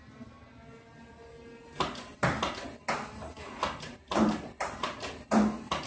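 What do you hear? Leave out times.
K'Nex K-Force blaster's electric flywheel motors running with a faint hum.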